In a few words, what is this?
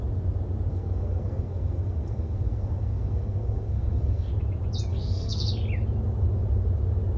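songbird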